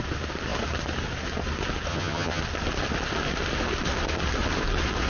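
Steady rain with scattered drops ticking individually, growing a little louder toward the end.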